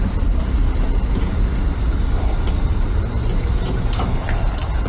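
Gas stove burner running under a steaming pot of water: a steady low rumble, with a couple of faint clicks near the end as nylon tubing is worked onto a metal fitting.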